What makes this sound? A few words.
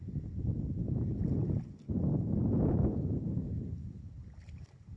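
wind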